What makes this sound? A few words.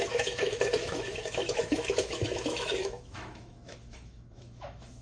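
water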